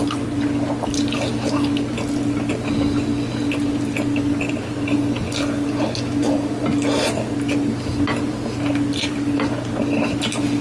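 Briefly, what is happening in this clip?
Close-miked eating sounds: wet chewing and lip smacks, heard as scattered short clicks while rice and fried pork chop are eaten by hand. A steady low hum runs underneath.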